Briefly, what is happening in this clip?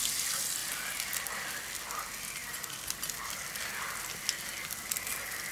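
Bacon, fried eggs and toast sizzling in fat on a griddle plate, with a steady hiss and many small crackling pops.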